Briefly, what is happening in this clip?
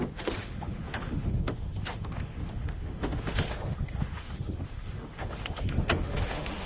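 Wind buffeting the microphone over choppy water, with small waves lapping and splashing against the side of a wooden boat.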